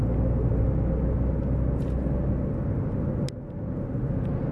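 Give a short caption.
Car engine and road noise heard inside the cabin of a moving car: a steady low rumble whose engine note shifts up and down with the speed. A few light clicks come through.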